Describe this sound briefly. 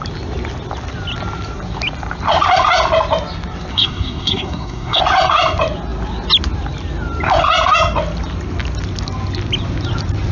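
Pekin ducklings peeping softly as they paddle in a basin of water, with small splashy clicks.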